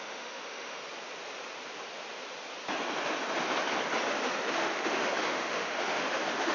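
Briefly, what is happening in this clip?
Erawan waterfall's shallow cascades, water rushing steadily over rock.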